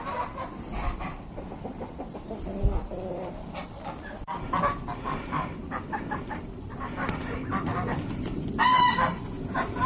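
Chickens clucking, with one louder, sharper call about eight and a half seconds in.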